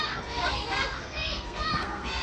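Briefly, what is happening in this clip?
Many young children talking and calling out at once, high-pitched overlapping voices.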